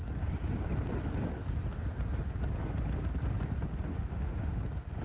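Storm-force wind buffeting a phone's microphone as a loud, gusting rumble, with waves crashing ashore against a seawall under it. It cuts in abruptly from silence.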